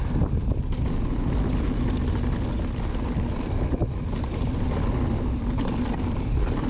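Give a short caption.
YT Jeffsy full-suspension mountain bike rolling fast down a dirt and gravel trail: continuous tyre noise on loose ground with scattered knocks and rattles from the bike over bumps, under steady wind buffeting the microphone.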